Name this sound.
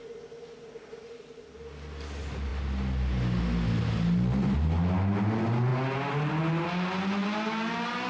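car engine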